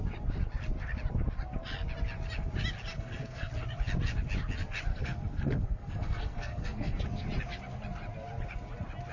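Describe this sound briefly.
A large flock of gulls calling all around, many short calls overlapping continually, over a steady low rumble.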